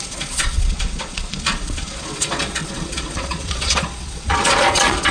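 Metal grill tongs clicking and scraping against the smoker's metal grill grate as lobster tails and a butter tray are shifted about. The clicks are scattered, then come thick and louder as a rattle for about a second near the end.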